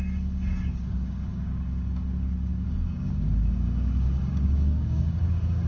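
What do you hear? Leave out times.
Optare Olympus double-decker bus heard from inside the passenger saloon: its diesel engine idles while a run of short high beeps sounds.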